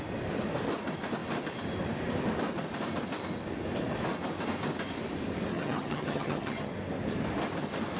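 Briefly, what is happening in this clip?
CSX freight train's covered hoppers and boxcars rolling past close by: a steady rumble of steel wheels on rail with continuous clickety-clack clatter.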